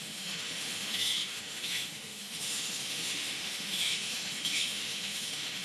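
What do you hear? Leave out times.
Noodles and vegetables stir-fried in a hot wok: a steady sizzle with repeated scrapes and clinks of a steel spatula against the wok as the noodles are tossed.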